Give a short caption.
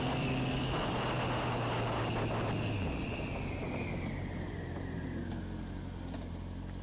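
Motorcycle engine heard from the rider's seat, its note rising and falling with the throttle while riding, with two short surges of rushing noise.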